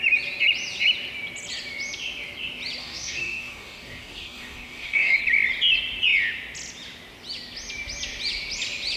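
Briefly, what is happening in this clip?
Red-whiskered bulbul singing in repeated bouts of quick, chattering phrases, with short pauses between bouts.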